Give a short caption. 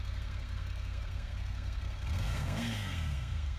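2018 Ducati Monster 797's air-cooled L-twin idling steadily.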